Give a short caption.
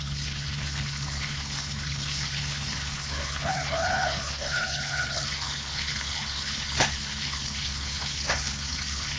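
Jackfruit pieces sizzling steadily as they fry in oil in a pan, over a low hum.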